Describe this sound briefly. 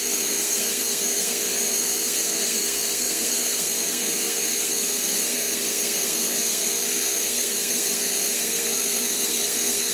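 TIG welding arc burning steadily as it lays a fillet weld joining 2 mm steel to 5 mm plate at about 100 amps. It is a steady electrical hum with a high whine over a hiss, starting abruptly as the arc is struck.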